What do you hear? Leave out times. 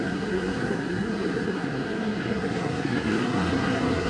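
Motorcycle engine running while riding, its pitch rising and falling a few times as the revs change.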